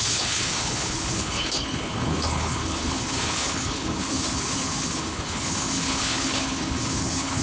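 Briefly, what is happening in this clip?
Spiral orbit bending machine running steadily while it rolls a metal profile through its rollers into a curved ring: a low motor hum with a hiss that swells now and then, and a few sharp clicks.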